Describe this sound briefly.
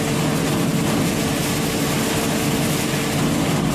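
Bano Premac 22-70 Hydro hydraulic single-shaft shredder running as it shreds copper transformer coils: a steady, loud machine drone with dense, continuous clatter.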